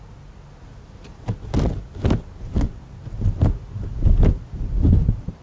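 A run of about nine irregular thumps and knocks close to the microphone, starting about a second in and stopping near the end, heavy in the low end.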